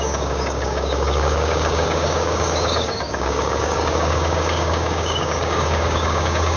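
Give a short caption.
Allis Chalmers HD21A crawler dozer's diesel engine running steadily under load while it pushes dirt.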